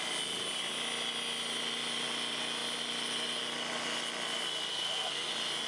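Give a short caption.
Handheld power tool running steadily as it cuts through a rubber hose.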